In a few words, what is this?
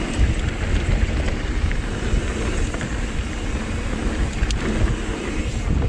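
bike riding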